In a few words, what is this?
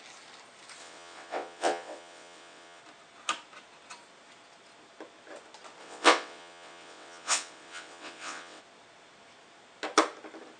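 electric screwdriver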